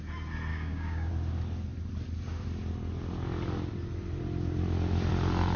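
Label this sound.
engine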